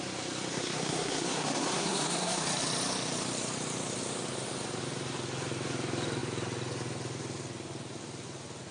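A motor vehicle's engine passing by, its hum swelling to a peak a couple of seconds in, rising again around six seconds, then fading.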